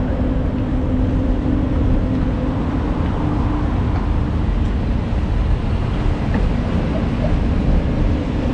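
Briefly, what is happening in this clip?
Wind and ride noise on the microphone of a camera carried on a moving bicycle: a steady low rumble with a wavering low hum running through it.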